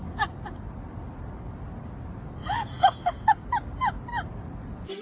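Golden retriever whining in short cries that fall in pitch: one on its own, then a quick run of about eight. A steady low rumble from the car runs beneath and stops near the end.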